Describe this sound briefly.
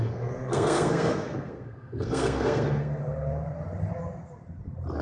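BMW X5 4.4 V8 with a loud exhaust, revving over a low running drone.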